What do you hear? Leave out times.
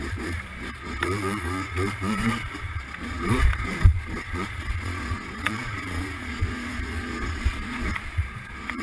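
Dirt bike engine being ridden hard, its pitch rising and falling continuously as the throttle is opened and closed, with a few sharp knocks along the way.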